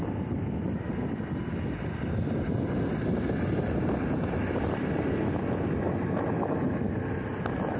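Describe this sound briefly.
Wind rushing over the microphone of a moving motorcycle, mixed with the bike's engine and road noise.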